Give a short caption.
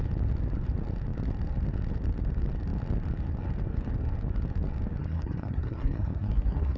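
Loud, steady wind buffeting on the microphone of a camera mounted on a bicycle riding at speed on a paved road.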